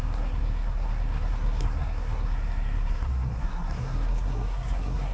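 Diesel truck engine running with a steady low rumble, heard from inside the cab as the truck crawls forward; the engine note shifts and dips briefly a little past halfway.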